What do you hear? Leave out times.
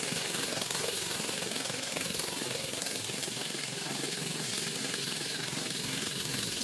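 The 3-horsepower Briggs & Stratton four-stroke engine of a 1960s Goodall rotary push mower runs steadily while cutting grass.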